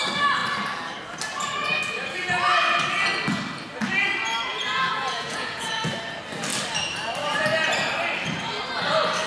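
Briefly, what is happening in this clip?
Floorball game in a sports hall: players' voices calling out back and forth, echoing in the hall, with sharp clicks of sticks striking the plastic ball at irregular moments.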